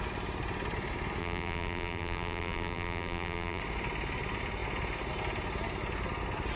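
Small engines of motorised railway track trolleys running steadily, with a fast, even pulse.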